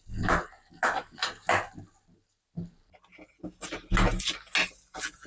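Metal spoon knocking and scraping against a stainless steel kadai as thick ground moong dal paste is stirred and broken up: a string of sharp clinks, a pause of about a second and a half in the middle, then a louder cluster of knocks.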